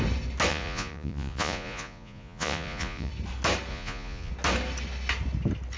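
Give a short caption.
Irregular metallic knocks and clanks from a rod gripped in locking pliers being worked, twisted and levered in a hole drilled through a steel safe door, a forced attempt to defeat the safe's locking bolt.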